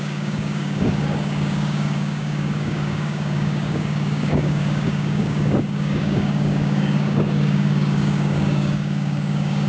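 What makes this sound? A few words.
tractor engine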